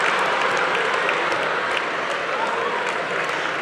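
An audience applauding steadily, fairly quiet. The clapping blends into an even patter.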